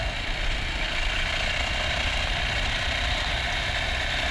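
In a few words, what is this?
motorcycle engine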